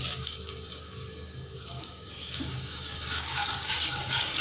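Whole spices, cumin seeds and a dried red chilli, sizzling and crackling in hot mustard oil in a wok as a phoron tempering, getting louder about two and a half seconds in while they are stirred with a wooden spatula.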